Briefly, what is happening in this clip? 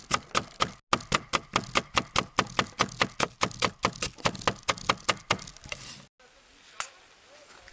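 Broad-bladed kitchen knife chopping vegetables on a wooden cutting board.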